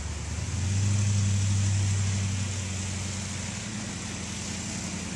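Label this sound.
engine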